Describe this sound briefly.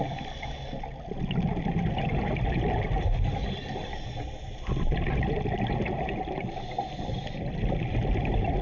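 Scuba diver breathing through a regulator, heard underwater.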